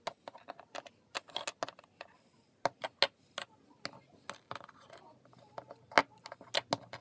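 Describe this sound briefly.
Littlest Pet Shop plastic toy figures and accessories being handled and set down on a hard surface: scattered clicks and taps of plastic, irregular throughout, with a few louder knocks.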